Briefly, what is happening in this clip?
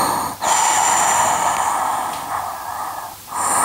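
A woman breathing audibly while holding a yoga bridge pose: three long breaths in a row.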